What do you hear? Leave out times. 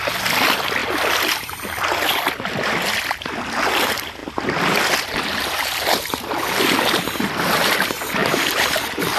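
Water splashing and sloshing as people wade through a shallow, stony river, with poles and a dip net sweeping through the water in irregular splashes.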